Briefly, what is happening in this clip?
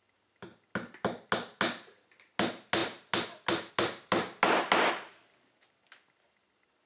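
Hammer driving a small nail into the wooden birdhouse box: a few lighter taps to set the nail.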